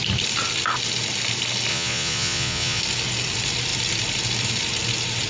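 Kitchen faucet running steadily into a stainless steel sink, the stream splashing as makeup brushes are rinsed under it, with one short click about half a second in.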